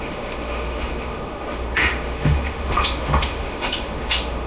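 Eating sounds of a man chewing a piece of chicken: wet mouth clicks and smacks, the sharpest about two seconds in, followed by a few softer ones.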